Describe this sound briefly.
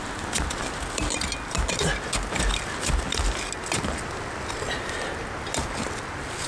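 A hand digging tool chopping and scraping into forest soil, roots and leaf litter: a series of sharp, irregularly spaced strikes.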